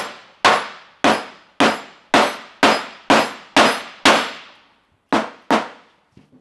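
Dead blow hammer striking an inner sleeve, driving it into a urethane bushing of an upper control arm: about ten sharp, evenly spaced blows at roughly two a second, then a short pause and two more, with a couple of faint taps near the end.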